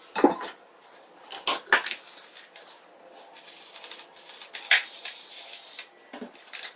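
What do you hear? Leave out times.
Cleaning a small electric kitchen appliance's base and cord at a stainless steel sink: irregular clatter, clicks and knocks of the parts being handled, with stretches of cloth scrubbing.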